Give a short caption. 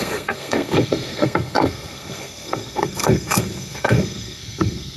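Scattered sharp clicks and knocks of a chainsaw's side cover, chain and bar being handled and fitted together.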